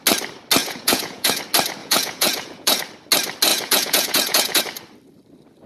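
Garaysar Fear-116 semi-automatic 12-gauge shotgun fired rapidly from its drum magazine: about seventeen shots at roughly three a second, coming faster toward the end, then stopping about five seconds in as the magazine runs empty.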